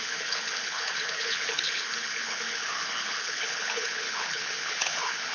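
Bathroom sink tap running steadily, the stream splashing into a small plastic toy toilet held under the spout.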